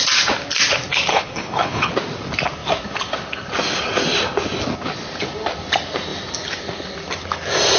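Crunching and chewing of crisp fried fuchka (pani puri) shells: a string of sharp crackles and bites, with a brief hiss near the end.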